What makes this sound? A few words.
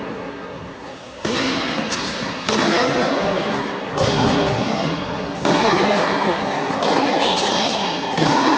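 tennis ball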